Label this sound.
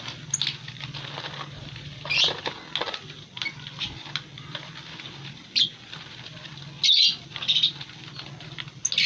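lovebird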